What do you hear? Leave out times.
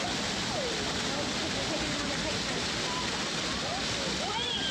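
Steady, loud rush of a waterfall cascading over rock ledges, heard close to the falling water.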